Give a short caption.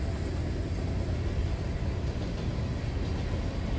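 Two BNSF GE diesel-electric freight locomotives, an ES44C4 leading and a C44-9W trailing, approach and pass with a steady low engine drone.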